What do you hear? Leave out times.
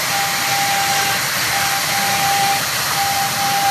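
FQ1400D paper slitting and rewinding machine running: the paper web rushing through the slitter blades and onto the rewind shafts as a steady hiss. A high whine rides over it, cutting in and out at an even rhythm.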